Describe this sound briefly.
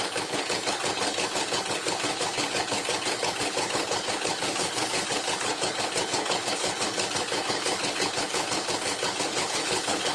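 CNY E960 computerised embroidery machine stitching a design, its needle going up and down in a rapid, steady rhythm while the embroidery arm moves the hoop.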